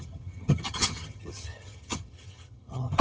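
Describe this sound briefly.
Sharp knocks and clatter of a car's plastic dashboard trim and hand tools being handled, about half a dozen in all, with rubbing and scraping between them.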